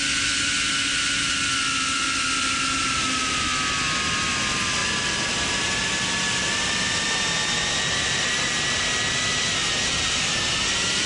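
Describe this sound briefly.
Cinewhoop FPV drone's brushless motors and ducted propellers whining steadily, several tones moving up and down in pitch with the throttle.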